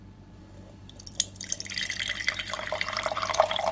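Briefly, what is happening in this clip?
Coffee poured in a thin stream into a glass Kilner jar mug. The pitch of the filling rises steadily as the jar fills.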